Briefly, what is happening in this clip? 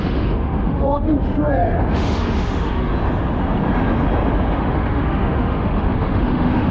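A freight train of waste-container cars rolling past at close range: a steady, loud rumble and rolling noise of steel wheels on rail.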